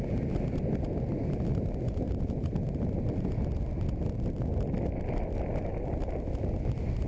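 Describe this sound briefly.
Wind rushing over the microphone of a helmet-mounted action camera on a moving road bike: a loud, steady low rumble with no pauses.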